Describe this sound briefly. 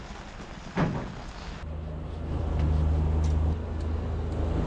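Honda outboard motor driving a pontoon boat, running at a steady low pitch.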